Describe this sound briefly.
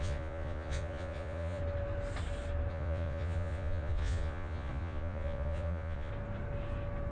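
Van Hool ExquiCity bi-articulated electric bus driving, heard from the driver's seat: a low drivetrain and road rumble with a steady whine over it, and scattered clicks and rattles from the cabin.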